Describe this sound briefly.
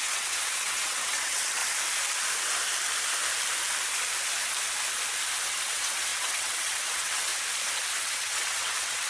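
Small waterfall pouring into a still cove: a steady, unbroken rushing hiss of falling water.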